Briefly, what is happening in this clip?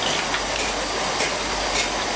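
Whole fish deep-frying in a wok of hot oil: steady sizzling with many small crackles over a steady low rumble.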